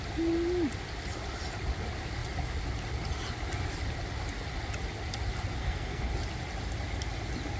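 Steady low rumble of a rushing river, with a single short hooting tone about half a second long near the start that drops in pitch as it ends. Faint clicks come through now and then.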